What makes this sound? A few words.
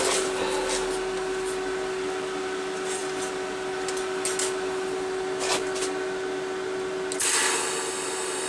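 welder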